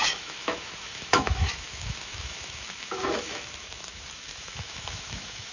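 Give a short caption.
Fried rice sizzling steadily on the hot steel top of a 17-inch Blackstone griddle, just dosed with soy sauce. A metal spatula scrapes and tosses the rice against the griddle several times.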